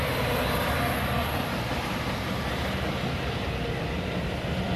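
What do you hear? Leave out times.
Metra F40PH-3 diesel locomotive drawing an arriving commuter train past the platform.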